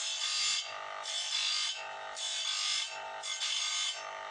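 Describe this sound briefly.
Electric motor-driven grinding wheel running steadily while the teeth of a bandsaw blade are ground one at a time.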